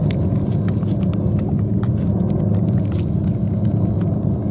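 A cat licking a lickable treat from a squeeze tube: quick, wet tongue clicks and smacks, over a steady low rumble.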